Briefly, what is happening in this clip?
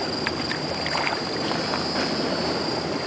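Small waves washing on a pebbly shore as a steady rushing hiss, with the constant high-pitched drone of crickets.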